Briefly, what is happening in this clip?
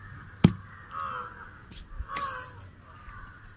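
Crows cawing repeatedly.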